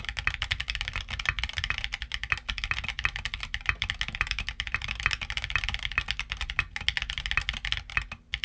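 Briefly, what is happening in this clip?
Fast, continuous typing on a mechanical keyboard fitted with Gateron Beer tactile switches, a dense patter of high-pitched, crisp clacks from their polycarbonate top and bottom housings.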